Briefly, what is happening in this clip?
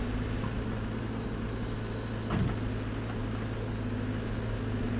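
Caterpillar backhoe loader's diesel engine running steadily while the backhoe digs, its note swelling and easing as the arm works.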